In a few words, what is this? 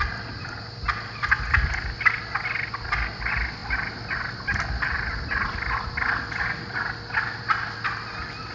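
turkey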